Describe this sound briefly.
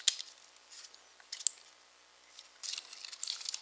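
Protective paper masking being peeled off a laser-cut acrylic gear: repeated ripping as strips tear away, with paper crinkling.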